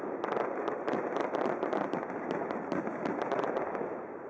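A dense barrage of aerial firework shells: many overlapping bangs and crackles without pause, thinning slightly near the end.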